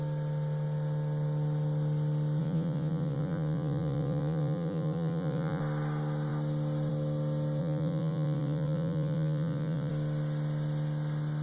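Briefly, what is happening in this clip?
Stepper motors of a homemade CNC router driving the gantry and head across the bed.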